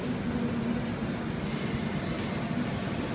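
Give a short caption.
Steady machine noise of a glass factory hall, from its furnaces and ventilation, with a faint low hum and a couple of light clicks.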